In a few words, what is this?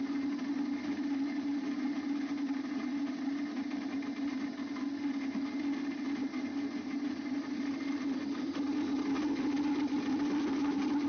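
fruit mill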